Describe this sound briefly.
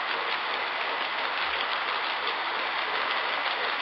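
G-scale model freight train rolling past close by, its wagon wheels running and clicking steadily over the track.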